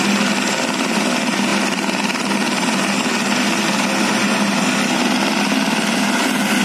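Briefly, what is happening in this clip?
Helicopter running on the ground, its turbine engine and rotor giving a loud, steady drone that holds at the same level throughout.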